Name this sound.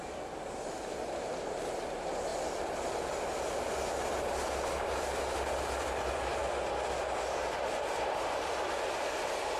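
train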